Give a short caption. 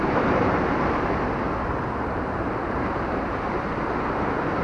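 Steady rushing noise of sea water washing against the rocks, mixed with wind on the action camera's microphone.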